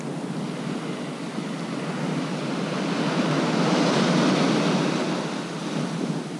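Surf breaking on a sandy beach: a wave swells to a peak about halfway through and then washes away.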